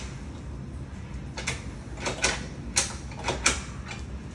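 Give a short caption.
Brass mortise lockset hardware being handled and fitted on a door: irregular clicks, taps and small metal knocks.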